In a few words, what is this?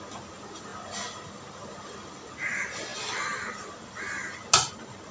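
crow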